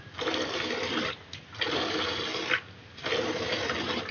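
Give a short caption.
Hand milking.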